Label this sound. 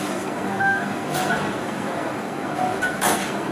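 room tone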